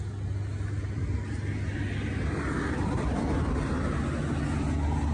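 A road vehicle passing, its noise swelling over a few seconds and easing off, over a steady low hum.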